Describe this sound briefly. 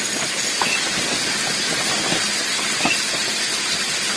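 Tropical forest at night.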